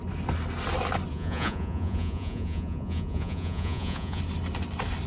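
Soft, brief crinkling and rustling of thin plastic disposable gloves being pulled onto the hands, over a faint steady low hum.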